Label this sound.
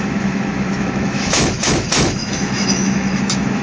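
vehicle gun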